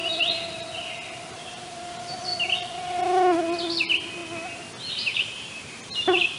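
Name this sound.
animal chorus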